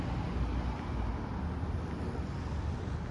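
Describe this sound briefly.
City street traffic: a steady low rumble of passing cars.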